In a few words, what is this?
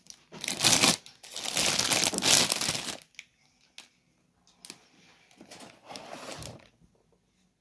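plastic packaging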